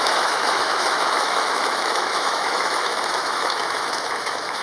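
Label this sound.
applause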